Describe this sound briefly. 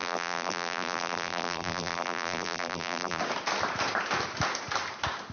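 Audience applauding.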